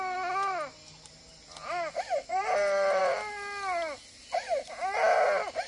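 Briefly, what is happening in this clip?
A small child crying in long, wavering cries that rise and fall.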